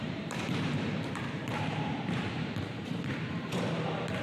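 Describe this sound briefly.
Basketballs bouncing on a hardwood gym floor: a dozen or so sharp, irregularly spaced bounces over a steady background hiss.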